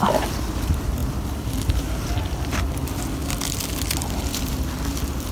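A smoking bundle of leaves and twigs rustling and crackling as it is handled among tree branches, with scattered sharp crackles that come thickest about three and a half to four seconds in.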